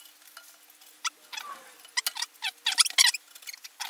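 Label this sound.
wooden frame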